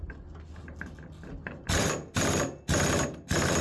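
Impact wrench hammering the nut onto the pulley of a garden tractor's bevel gear box shaft. It fires in four short, loud bursts about half a second apart, starting about two seconds in, after a little handling noise.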